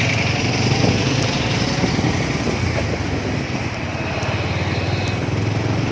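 Engine of a small road vehicle running steadily on the move, with road and wind noise.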